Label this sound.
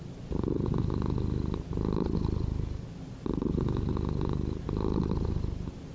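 cat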